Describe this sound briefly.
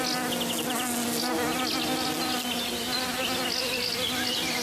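A bumblebee buzzing as it forages in a peony flower, its hum wavering in pitch as it moves about.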